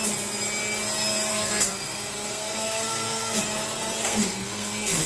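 Electric centrifugal juicer running steadily while fruit chunks are pressed down its feed chute with the plastic pusher. Several short grinding surges rise over the motor hum as the pieces hit the spinning cutter.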